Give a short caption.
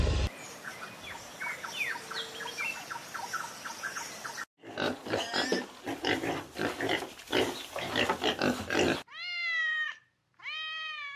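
A sequence of animal sounds.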